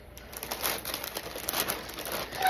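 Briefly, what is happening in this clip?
Clear plastic packaging bag crinkling and rustling as it is handled and pulled open by hand, in faint, irregular crackles.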